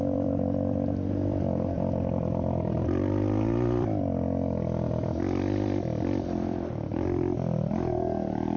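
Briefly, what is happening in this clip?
Dirt bike engine running loud throughout, its pitch rising and falling with the throttle as the bike is ridden along a dirt trail.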